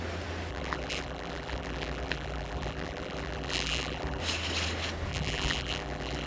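Soft rustling and scuffing on a cloth canvas spread on the ground, louder about three and a half to five and a half seconds in, over a steady low hum.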